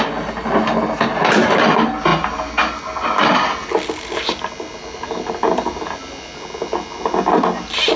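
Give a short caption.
Handling noise of a folding electric guitar being folded up.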